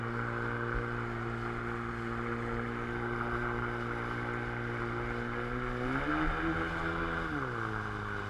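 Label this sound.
jet boat motor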